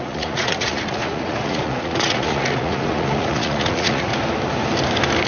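Thin Bible pages rustling and flipping as they are leafed through, a steady papery crackle.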